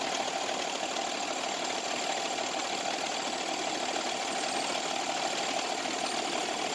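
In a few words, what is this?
diesel engine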